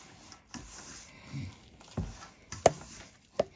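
Hands kneading stiff maida (plain flour) samosa dough in a stainless-steel bowl: soft rustling and squishing as the dough is pressed and folded, with three sharp knocks against the bowl in the second half.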